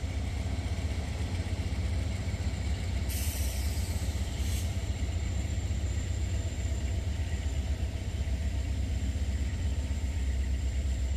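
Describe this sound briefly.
Long Norfolk Southern manifest freight train of covered hoppers and tank cars rolling slowly past: a loud, steady low rumble of wheels on the rails, with a few short sharp clanks.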